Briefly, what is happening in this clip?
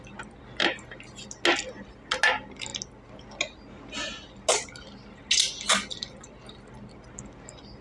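Close-up eating sounds of a person eating fish curry by hand: irregular wet lip smacks and mouth clicks while chewing and sucking at the fish.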